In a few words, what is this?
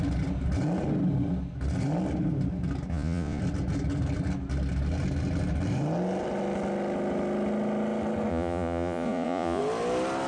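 car engine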